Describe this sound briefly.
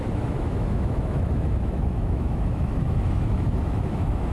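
Surf breaking on the beach, with wind buffeting the microphone in a heavy low rumble.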